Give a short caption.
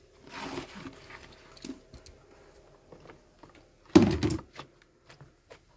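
Cut apple pieces being scooped from a plastic basin and dropped by hand into a large glass jar: irregular thunks of fruit on glass and on other pieces.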